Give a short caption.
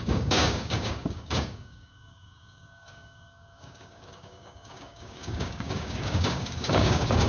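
Cherry firewood rounds sliding and tumbling out of a tilting dump trailer bed onto pavement, in three loud rushes of knocking, clattering wood. A faint steady whine, which fits the trailer's hydraulic lift, shows in the quieter stretches between the rushes.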